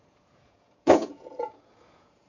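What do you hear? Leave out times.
Cast-iron Dutch oven lid being hooked with a metal lid lifter and lifted off: a clink.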